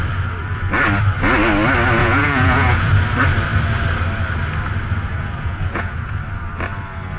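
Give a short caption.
Dirt bike engine revving up and down again and again while riding off-road, with scattered sharp knocks.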